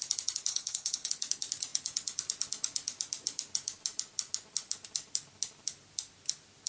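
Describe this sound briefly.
Bicycle freehub ratcheting as a spun rear wheel coasts down.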